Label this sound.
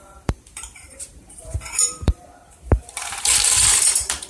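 peanuts pouring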